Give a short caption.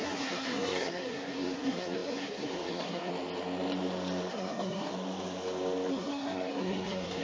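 AS Motor AS 510 E ProClip battery mulching mower switching on.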